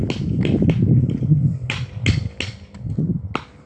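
A handful of sharp, separate taps of a hand tool on brick and concrete during walkway edging work, coming in the second half.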